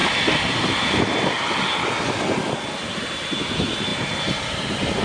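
Claas Jaguar 970 self-propelled forage harvester working under load: a steady engine and chopper drone as it cuts and chops standing triticale for whole-crop silage.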